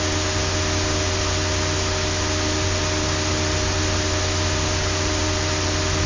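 Steady background hiss with a low electrical hum from the recording microphone; no other sound.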